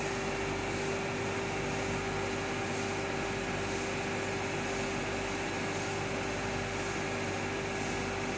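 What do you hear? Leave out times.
Industrial bin-washing machine running: a steady mechanical hum with a few held tones over a constant hiss from its pumps, spray and conveyor, unchanging throughout.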